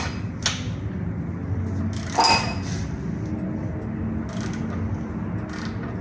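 Metal hand-tool clicks and one loud ringing metallic clink, about two seconds in, as a long-handled wrench turns over the bottom end of a VW 2.0 TDI by hand, with a few lighter clicks around it and a steady low hum underneath.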